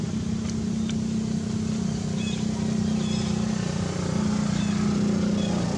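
A motor engine running steadily: a low hum that shifts a little in pitch about four and a half seconds in and grows slightly louder after that.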